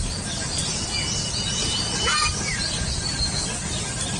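Small birds chirping in short repeated calls, one holding a thin steady whistle for about a second, over a steady low outdoor rumble. A single sharp click sounds near the end.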